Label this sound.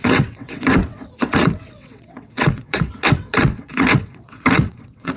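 knife chopping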